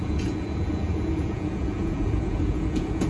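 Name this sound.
bus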